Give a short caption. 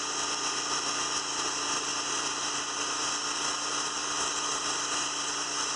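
TimberKing 2000 band sawmill running steadily, its engine driving the band blade as the saw head travels along the track.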